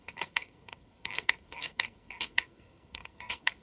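A small fine-mist spray bottle pumped in a series of quick spritzes, about a dozen, many in pairs, wetting Brusho crystal powder on card so the colours dissolve and spread.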